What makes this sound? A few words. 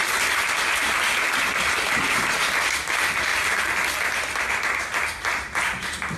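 audience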